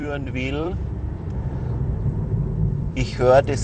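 Steady road and engine noise heard inside a moving car's cabin, with a man's voice briefly in the first second and again near the end.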